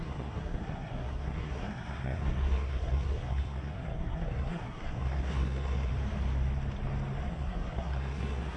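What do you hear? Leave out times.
Twin outboard engines running steadily under towing load, with water rushing along the hull and wind buffeting the microphone in gusts.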